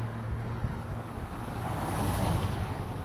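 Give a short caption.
A car passing close by on a street.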